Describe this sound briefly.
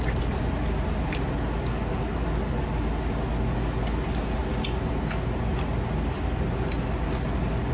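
Close-miked mouth sounds of a person chewing a biscuit: soft smacks and small scattered clicks over a steady low background hum.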